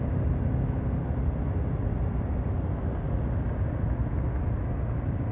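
Jawa 42 motorcycle's single-cylinder engine running steadily while riding along, with wind rushing over the microphone.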